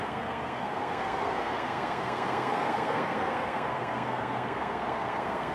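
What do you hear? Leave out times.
EMD GP38-2 diesel locomotives' 16-cylinder engines running steadily as they lead an auto-rack freight train slowly around a curve.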